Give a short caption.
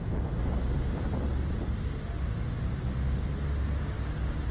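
Road traffic noise with a heavy low rumble and wind on the microphone, picked up by a camera mounted outside a car idling in traffic.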